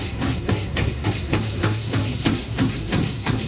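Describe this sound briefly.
A lube truck's oil pump starting up for one of its outlets.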